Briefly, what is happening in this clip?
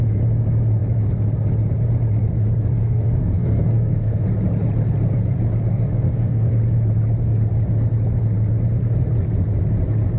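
Outboard motor running at a steady cruising speed, a loud, even drone pushing the boat across the water.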